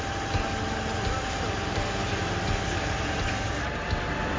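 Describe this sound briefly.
Argo Conquest 8x8 amphibious ATV running steadily through swamp water, its engine note carrying a steady high whine.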